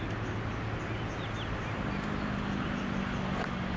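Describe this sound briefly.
Electric freight locomotive running toward the listener with its train: a steady low hum over a broad rumble.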